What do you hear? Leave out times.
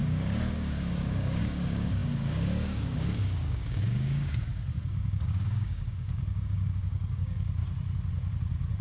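ATV engine revving up and down again and again.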